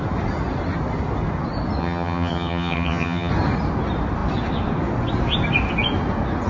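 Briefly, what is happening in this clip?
Small birds chirping now and then over a steady rushing background noise.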